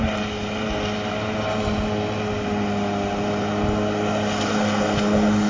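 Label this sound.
jet ski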